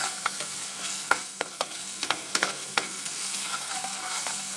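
Onion and tomato-sauce mixture sizzling in a frying pan while a metal slotted spoon stirs it, the spoon scraping and clicking against the pan at irregular intervals over a steady hiss.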